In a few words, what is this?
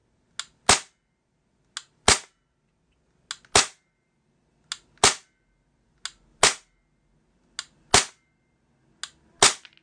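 airsoft pistol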